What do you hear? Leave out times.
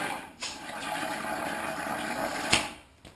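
Compressed air hissing from a blow-gun nozzle held to an upturned motorcycle fork tube, pushing the old fork oil out into a jar, in two long blasts with a brief break between them.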